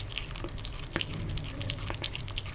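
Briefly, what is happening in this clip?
A kitten chewing and biting raw pork.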